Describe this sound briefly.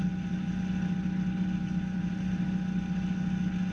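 Engine of a 21-foot Chaparral H2O bowrider running steadily while the boat cruises: a constant drone with a strong low hum, over a steady rush of water and wind.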